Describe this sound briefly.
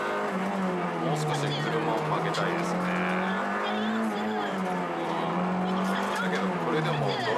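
Honda Integra Type R (DC2) four-cylinder engine running hard, heard from inside the cabin.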